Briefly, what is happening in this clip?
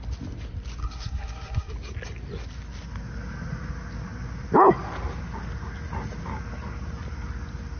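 Dog panting.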